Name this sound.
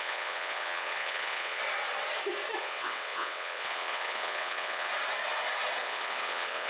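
hair dryer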